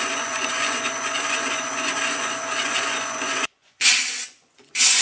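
Metal lathe running with a steady whine while an internal threading tool takes a pass cutting the acme thread inside a new lead screw nut. The sound cuts off suddenly a little past halfway, followed by two short bursts of scraping and rubbing.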